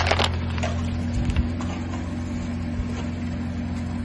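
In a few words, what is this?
car tyre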